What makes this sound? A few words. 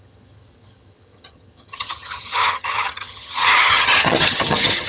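paper page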